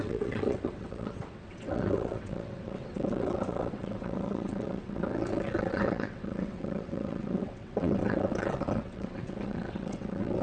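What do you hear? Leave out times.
Domestic tabby cat purring while it eats wet food from a metal bowl.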